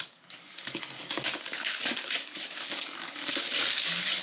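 Rustling, crinkling and tapping of packaging as a cardboard iPad Mini box is handled and opened, in a run of short clicks and rustles that grows busier partway through.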